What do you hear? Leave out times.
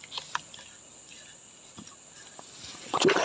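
River water splashing and sloshing in a few bouts.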